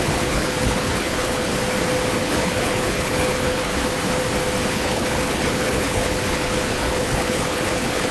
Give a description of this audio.
sound of the water mill below the cathedral, nowadays used as a small generator, (Sony PCM D50, DPA4060)